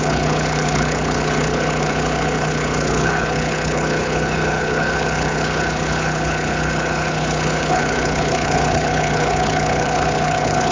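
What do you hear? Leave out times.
Small gas engine of a County Line hydraulic log splitter running steadily at working speed while logs are split.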